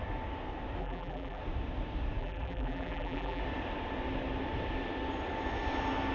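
Diesel locomotive NSWDR 4501 approaching downgrade while holding the train back, a steady low rumble with a steady high whine over it, slowly growing louder as it draws near.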